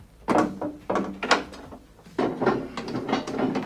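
Irregular clunks, knocks and scraping of a small two-stroke engine being lowered and shifted into a jet boat's engine bay, its metal casing bumping against the hull and mounts in several bouts.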